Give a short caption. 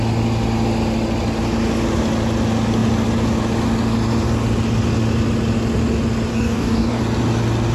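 Farmtrac tractor's diesel engine running steadily under load, driving a straw reaper that cuts wheat stubble and blows the chopped straw into a trolley; the engine's steady hum sits under the machine's continuous whirring noise.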